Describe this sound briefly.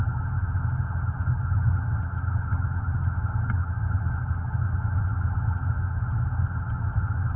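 Cessna 172 Skyhawk's piston engine and propeller running steadily on the ground, heard from inside the cockpit.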